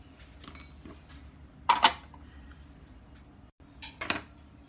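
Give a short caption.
Handling noises at a metal baking tray lined with baking paper.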